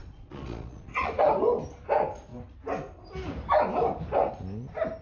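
Dog barking repeatedly: a string of about eight short barks at uneven spacing, starting about a second in.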